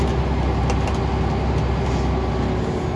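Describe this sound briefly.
Inside a Scania N94UD double-decker bus on the move: its diesel engine and ZF automatic gearbox run with a whine that rises and falls as the bus gathers speed and changes gear.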